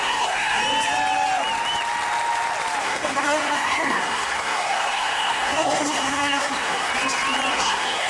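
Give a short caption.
Theatre audience applauding and cheering, with voices calling out over the clapping.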